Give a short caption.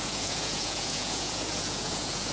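Puri deep-frying in hot oil in a kadhai.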